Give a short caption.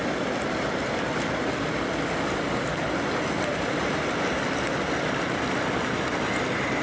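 Steady rush of water and boat noise, heard from aboard a boat under way on a river.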